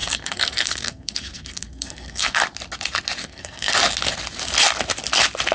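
Foil trading-card pack wrapper being torn open and crinkled by hand, in a series of short rips and rustles that are busiest in the last couple of seconds.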